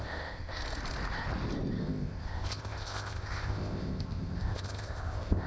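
Wind rushing over the camera microphone and knobby tyres rolling on dry, rough dirt as a downhill mountain bike runs at speed, with small knocks and rattles from the bike.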